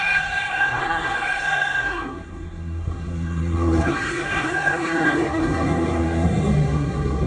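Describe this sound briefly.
Horn of a passing Indian Railways electric locomotive hauling the Garib Rath express through a station at speed: three chord blasts.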